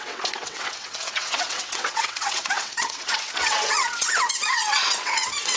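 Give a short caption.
A litter of Cavalier King Charles Spaniel puppies whining and yelping together in many short, overlapping, high-pitched cries, with clicks and scratches among them.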